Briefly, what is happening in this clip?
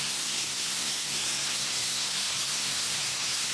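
Steady sizzling of food frying on a hot griddle, a continuous hiss that stays even throughout.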